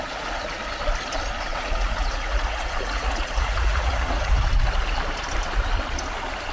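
A small brook flowing, a steady rush and ripple of water over a riffle. It cuts off suddenly just before the end.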